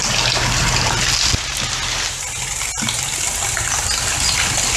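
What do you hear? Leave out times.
Water trickling and splashing steadily into a small garden pond, with many small drips through it.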